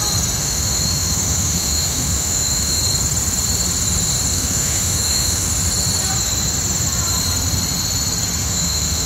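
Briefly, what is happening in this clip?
Steady chorus of insects such as crickets: a continuous high-pitched drone on two pitches, over a faint low rumble.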